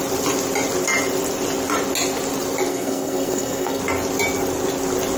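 A utensil stirring and scraping softened tomatoes in a kadhai over the heat, with a faint sizzle. Several sharp clinks and knocks of metal on the pan come at irregular moments; the loudest is about a second in.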